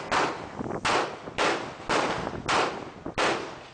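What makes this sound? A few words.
handgun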